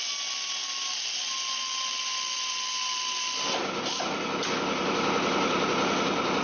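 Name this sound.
power tool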